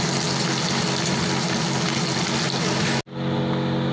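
Sliced onions sizzling in hot oil in a non-stick wok while a spatula stirs them, over a steady low hum. The sound cuts out for an instant about three seconds in, then the sizzle carries on, a little duller.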